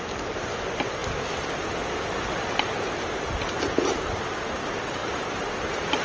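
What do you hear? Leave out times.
Cooked rice being mixed by hand in a large aluminium pot: a steady hiss of noise with a few light clicks and knocks against the pot.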